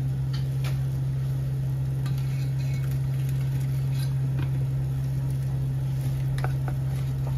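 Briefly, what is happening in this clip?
Kitchen knife chopping a bundle of green herb stems on a wooden chopping board.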